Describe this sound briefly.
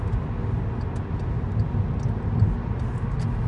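Road noise heard from inside a moving car: a steady low rumble of tyres and engine.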